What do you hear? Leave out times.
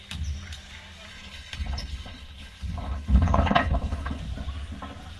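Indoor volleyball play in a sports hall: several sharp hits of the ball spread through the stretch, over a low rumble.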